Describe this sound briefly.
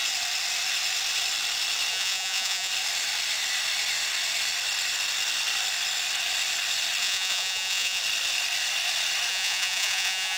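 Drive and chipboard-block tracks of a prototype model crawler tractor running steadily as it crawls: a continuous mechanical running noise at an even level.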